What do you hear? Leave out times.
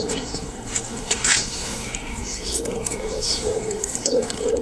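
A pigeon cooing in low, wavering phrases over small birds chirping, with a few sharp snips of pruning shears.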